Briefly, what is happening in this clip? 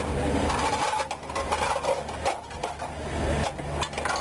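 Small metal popsicle mould tubes clinking, knocking and scraping against a stainless-steel mould tray as they are set into or pulled from it, in many quick irregular knocks.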